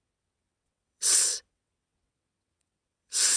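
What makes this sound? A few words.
human voice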